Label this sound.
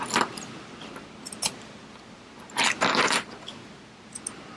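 scissors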